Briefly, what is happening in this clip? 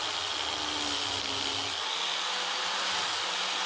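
Electric angle grinder with a disc running continuously against wood, shaping a carving.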